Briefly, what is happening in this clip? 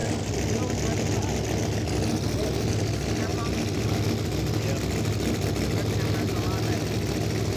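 Big-tire drag race car engine running with a steady low rumble.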